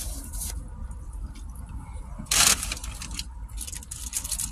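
Paper food wrapper crinkling and rustling in hand, in scattered short crackles, with one brief louder burst of noise about two and a half seconds in, over a steady low hum.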